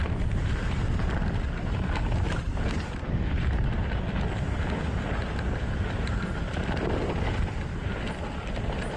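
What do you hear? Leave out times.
Mountain bike ridden fast down a dirt singletrack: steady wind buffeting on the camera microphone, tyre rumble over the dirt, and scattered clatters and knocks from the bike over bumps.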